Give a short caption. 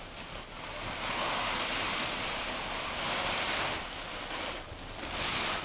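Rice grain pouring from one sack into another: a rushing hiss that swells and fades a few times.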